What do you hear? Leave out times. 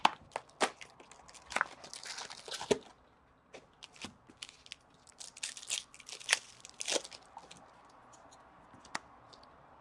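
Shrink-wrapped box of trading cards being slit open with a box cutter and unpacked, the card packs pulled out and handled: irregular crinkling and tearing of plastic wrap with sharp clicks and taps, in clusters.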